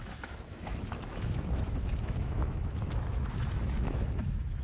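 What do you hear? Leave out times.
Wind buffeting a helmet-mounted camera's microphone during a fast mountain bike descent on dirt singletrack, with tyre rumble and scattered clicks and knocks from the bike over rough ground.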